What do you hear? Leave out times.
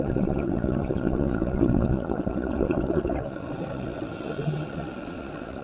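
Scuba diver breathing through a regulator underwater. Each breath brings a short hiss on the inhale.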